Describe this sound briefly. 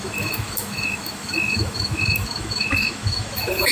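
Crickets chirping in steady, evenly spaced pulses, two insects at different rates and pitches.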